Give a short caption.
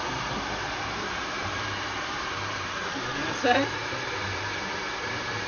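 Hair dryer blowing steadily.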